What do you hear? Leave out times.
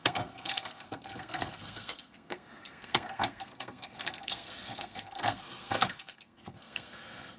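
Small screws being backed out with a hand nut driver: an irregular run of scraping, clicking and ticking as the driver turns in the screw heads. Small metal taps come as the loose screws are set down on the table.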